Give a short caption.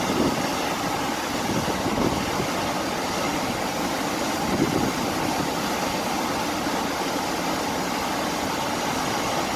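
Cruise ship under way at sea: the steady rush of its churning wake together with the ship's running hum, and wind buffeting the microphone a few times.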